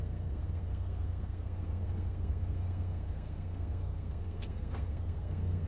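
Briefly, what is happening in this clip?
Semi truck's MaxxForce 13 diesel engine running as a steady low drone while the truck rolls slowly, heard from inside the cab.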